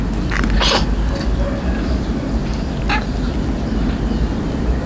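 Street cats on concrete: a few short rustling noises about a second in and near three seconds, with faint kitten mewing, over a steady low rumble.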